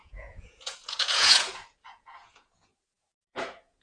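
Velcro strap of a Total Gym ankle cuff being pulled open: one tear lasting under a second, about a second in, with a soft low bump of handling just before it.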